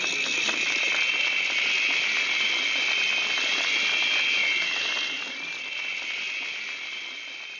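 A protest crowd applauding and blowing shrill whistles together after a speech, with the whistles forming a steady high tone over the clapping. The sound fades out near the end.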